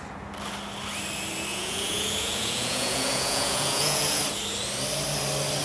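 Parrot AR.Drone 2.0 quadcopter's four motors and propellers spinning up for takeoff while carrying a 200-gram payload. The whine starts about half a second in and rises in pitch as the drone lifts off, then holds as a steady high buzz with one brief dip. The drone is handling the load fine.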